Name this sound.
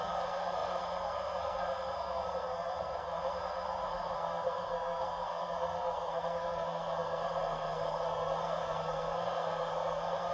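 drone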